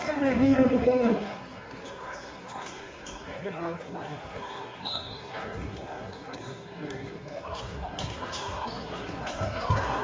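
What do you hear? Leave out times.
Gymnasium crowd chatter and shouting with a basketball bouncing on the hardwood court, in a large echoing hall.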